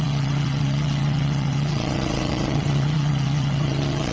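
Mini excavator engine running at a steady speed, a loud even hum. Its pitch dips and recovers briefly about two seconds in and again a little later.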